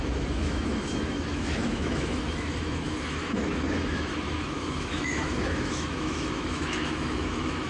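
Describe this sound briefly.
Interior of an 81-717.5M metro car running between stations: a steady rumble of wheels and running gear.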